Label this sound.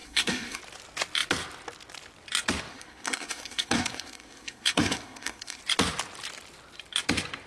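axe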